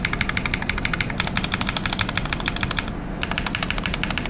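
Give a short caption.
Fast typing on a Keycult No.1/65 mechanical keyboard with lubed Pomcicle switches, a polycarbonate plate and GMK keycaps: a dense, even clatter of keystrokes.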